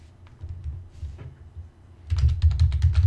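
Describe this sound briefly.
Computer keyboard typing in short bursts of keystrokes with pauses between.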